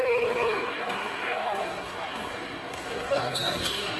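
Several young people's voices calling and talking over each other in a large, echoing sports hall, with a ball bouncing on the hard court floor a few times; the sharpest knock comes near the end.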